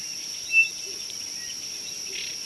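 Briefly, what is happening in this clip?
Outdoor bush ambience: a steady, high-pitched drone of insects with many short bird chirps and calls over it, a few of them louder.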